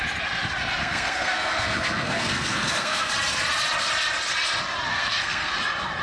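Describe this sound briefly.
Turbine whine and jet rush of a giant-scale radio-controlled F-15 Eagle model jet flying past.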